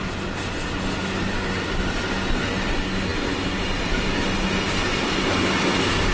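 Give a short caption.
Freight train of gas tank wagons rolling past, a loud, steady noise of steel wheels running on the rails.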